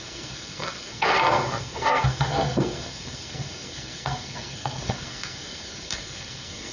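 Plastic K'NEX rods and connectors clicking and rattling as they are snapped together by hand. A cluster of snaps and rattles comes about a second in, followed by a few light single clicks.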